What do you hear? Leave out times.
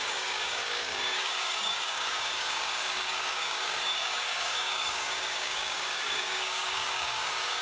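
Electric sheep-shearing handpiece running steadily, its reciprocating cutter buzzing over the comb with a constant high whine.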